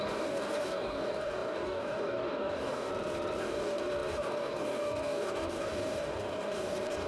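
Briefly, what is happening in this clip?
Bandsaw with a quarter-inch blade running and cutting a taped stack of thin timber strips along a curved line. It is a steady whine of several held tones that changes character a few times during the cut.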